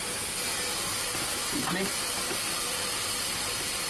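Steady background hiss with a faint steady hum. One short vocal sound from a person comes about two seconds in.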